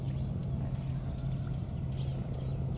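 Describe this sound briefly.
Birds calling in short, scattered high chirps over a steady low hum.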